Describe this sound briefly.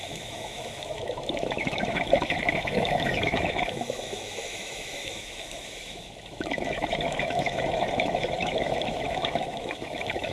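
Scuba regulator breathing underwater.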